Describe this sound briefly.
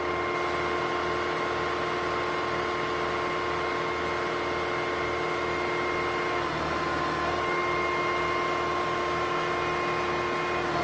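Steel rails howling as two hydraulic excavators lift and drag a section of track, sleepers and all.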